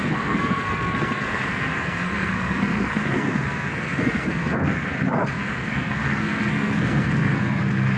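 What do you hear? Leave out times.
Kawasaki KLE250 motorcycle engine running steadily under way, with wind rushing over the microphone.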